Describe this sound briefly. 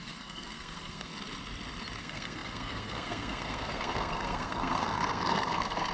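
Electric motor and propeller of an E-flite P-51D Mustang RC plane taxiing on the ground, a steady whir that grows louder as the plane approaches.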